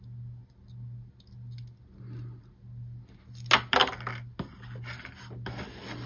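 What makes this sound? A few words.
plastic trimming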